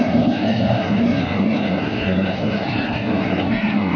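Offshore racing powerboats running at full speed, their engines making a loud, steady drone.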